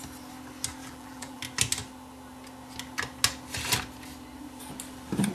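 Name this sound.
machine hum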